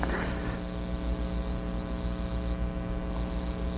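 Steady electrical mains hum with several fixed tones, in the recording's background. A faint brief rustle sounds about three seconds in.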